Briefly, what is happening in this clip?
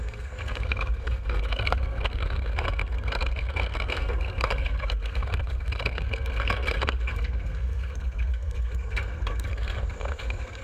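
Dirt-track race car's engine running hard, heard from inside the stripped cockpit: a loud, heavy low rumble whose note rises and falls, with frequent knocks and rattles throughout.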